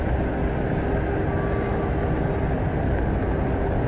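Steady rushing noise of floodwater and rain, with a deep, even rumble underneath.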